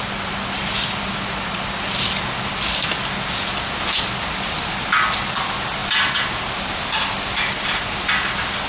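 Steady high insect drone, with about a dozen light, irregular clicks and taps scattered through it.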